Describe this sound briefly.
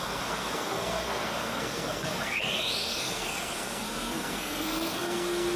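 CNC router spindle spinning up.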